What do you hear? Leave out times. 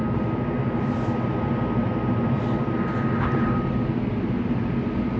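Steady low hum and hiss of background noise.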